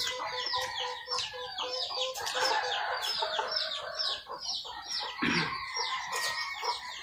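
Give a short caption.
Chickens clucking and calling.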